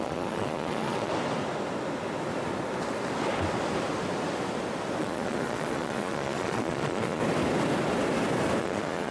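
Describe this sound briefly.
Surf washing up a sandy beach, rising and easing with each wave, with some wind on the microphone.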